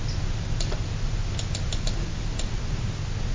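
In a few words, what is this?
computer keyboard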